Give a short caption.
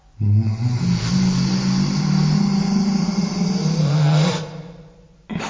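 Free-improvised extended-technique voice and double bass: low, breathy, held sounds in three phrases.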